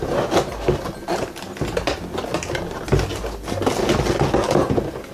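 Hands handling and opening a cardboard toy box, with irregular clicks, taps and rustles of cardboard and plastic packaging.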